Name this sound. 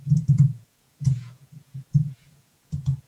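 computer mouse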